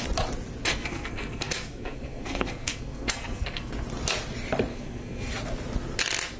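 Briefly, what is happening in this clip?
Hard plastic Lego Technic parts clicking and knocking as they are pushed together by hand: a string of irregular sharp clicks.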